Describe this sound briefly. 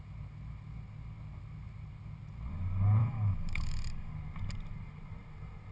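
Supercharged 6.2-litre LSA V8 of a Cadillac CTS-V coupe with aftermarket Stainless Works and Borla exhaust, heard from inside the cabin, idling with a steady low rumble.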